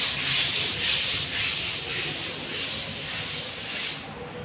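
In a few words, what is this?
rubbing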